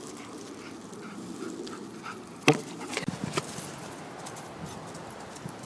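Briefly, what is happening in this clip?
A German Shorthaired Pointer comes back close by, faint against the background.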